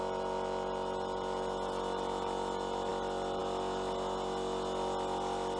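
Workshop air compressor running steadily with a loud, even mechanical drone: noisy, as it fills its tank after being switched on.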